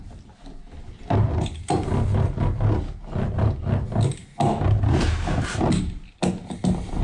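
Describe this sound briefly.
A small hand roller is pressed back and forth over stick-on, foil-faced sound-deadening panels on the sheet-metal rear wheel well of a Sprinter van. It makes a run of rumbling strokes with knocks and foil crinkle.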